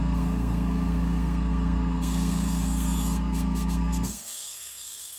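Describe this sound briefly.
Airbrush spraying paint in a steady hiss over a motor's low hum.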